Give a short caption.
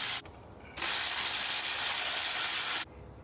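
Cordless drill running in two bursts, spinning out the crank pulley's T45 bolts, each burst stopping abruptly.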